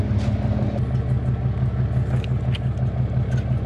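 Pickup truck's engine idling steadily with an even low pulse, with a few faint clicks over it.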